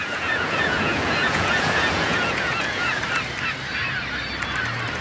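Seabird colony: many gulls calling at once in a dense, continuous chorus of short overlapping cries.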